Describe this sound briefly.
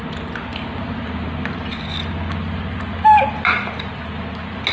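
Small clicks and handling noises from baby macaques picking at pomegranate over a steady low hum.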